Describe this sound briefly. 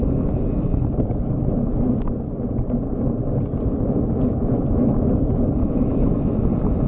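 Mountain bike rolling along a dirt singletrack: a steady rumble of tyres and frame with wind buffeting the microphone.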